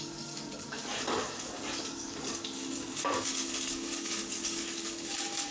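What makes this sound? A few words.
frying pan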